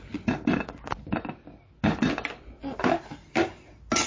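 A run of sharp plastic clicks and knocks as the snap-lock lid of a plastic dog food container is unclipped and handled, then, near the end, a dense rattle of dry kibble as a stainless steel bowl scoops into it.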